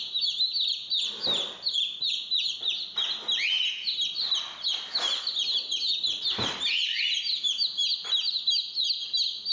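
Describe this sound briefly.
A brood of newly hatched Light Brahma chicks peeping nonstop, many rapid high cheeps overlapping, with some louder calls that fall in pitch. A few short knocks come through.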